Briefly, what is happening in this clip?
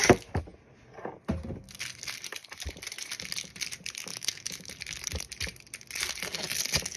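A cardboard trading-card hanger box being torn open, its packaging crinkling, tearing and rustling, with several handling knocks.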